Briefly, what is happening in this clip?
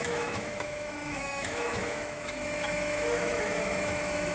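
Hydraulic semi-automatic riveting machine running as it sets rivets through brake lining into a steel brake shoe: a steady hum from the hydraulic unit.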